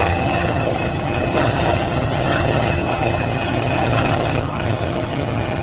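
Heavy diesel engine of a six-wheel-drive trial truck working under load as the truck crawls over rough, muddy ground. It is a deep, steady drone with a thin, steady high whine over it.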